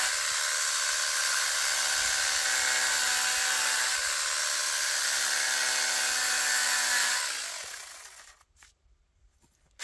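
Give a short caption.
An angle grinder working a cedar carving runs with a steady whine.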